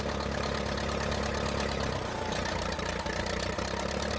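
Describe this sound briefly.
1959 Case 311B tractor's four-cylinder gasoline engine running steadily, now firing after its distributor points were cleaned.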